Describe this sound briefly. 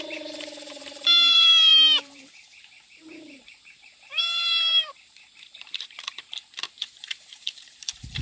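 Animal calls.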